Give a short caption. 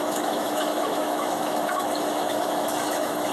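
Aquarium filter running: a steady trickle and splash of water with a constant low pump hum and small scattered drips.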